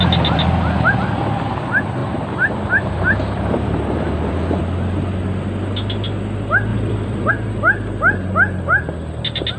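An animal giving short rising squeaky calls, a few scattered at first and then five in quick succession near the end, over a steady low hum, with a few brief runs of rapid high ticks.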